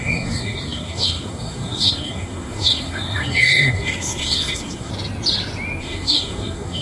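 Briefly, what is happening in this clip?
Small garden songbirds chirping, faint: a steady run of short high chirps with bursts of twittering now and then.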